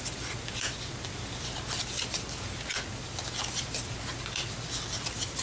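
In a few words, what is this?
playing cards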